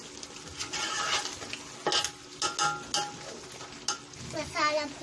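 Metal spoon stirring chicken masala in a steel pot while it fries and sizzles, with the spoon knocking and scraping against the pot several times.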